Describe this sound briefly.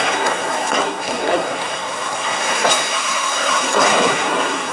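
North Shore Line interurban car 715 rolling past on steel wheels and moving away.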